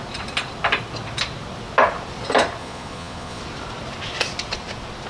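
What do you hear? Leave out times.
Scattered sharp knocks and small clicks of hand tools and a small metal roof bracket being handled and tapped into place.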